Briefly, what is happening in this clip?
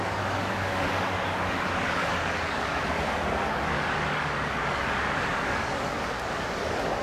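Road traffic going by, several cars passing one after another in swells, over a faint low hum.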